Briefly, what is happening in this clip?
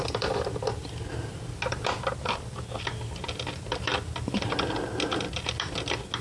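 Socket ratchet clicking in short, irregular runs as the upper intake plenum bolts are backed out.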